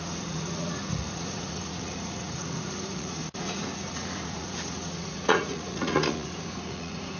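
Moong dal cooking in an aluminium pot on the stove, a steady hiss with a low hum. About five and a half seconds in, a sharp clank and then a few lighter clinks as a glass lid is set on the pot.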